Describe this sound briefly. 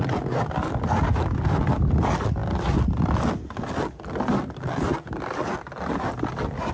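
Footsteps crunching in fresh snow on a walking trail, with wind buffeting the microphone in a low rumble.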